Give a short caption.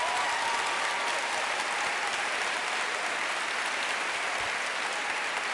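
Audience applauding.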